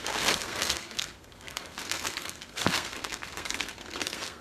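Clear plastic rod sleeve crinkling and rustling as it is pulled off a new fishing rod. It goes quieter for a moment a little over a second in, then crinkles again.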